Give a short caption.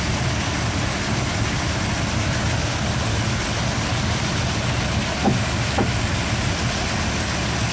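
Water pouring from the millrace chute onto the turning horizontal water wheel (kvernkall) of a small Norwegian watermill: a loud, steady rush of falling water over a low rumble.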